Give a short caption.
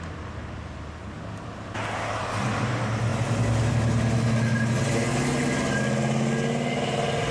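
Cars pulling out one after another and accelerating away.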